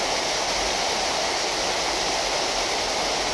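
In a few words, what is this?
river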